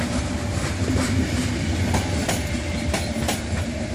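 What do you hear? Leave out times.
Intercity passenger coaches rolling past on a departing train: a steady low rumble with wheels clacking over rail joints.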